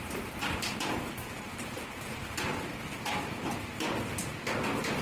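Bonfire crackling in a metal fire-pit barrel: irregular sharp pops, about one a second, over a soft steady hiss.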